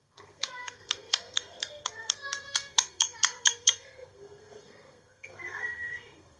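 Indian ringneck parakeet making a fast run of sharp clicking chirps, about five a second for about three seconds. Then comes a short warbling call, and a few more clicks near the end.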